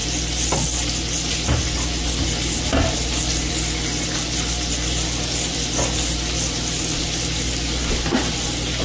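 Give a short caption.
Sliced sausage sizzling steadily in hot oil in a nonstick frying pan as it is stirred with a plastic spatula, with a few short knocks of the spatula against the pan.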